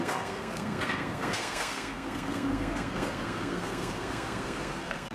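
Steady street traffic noise, with a few irregular knocks of a kitchen knife striking a wooden cutting board as green chillies are chopped.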